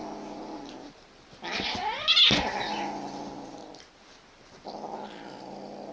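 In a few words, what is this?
cat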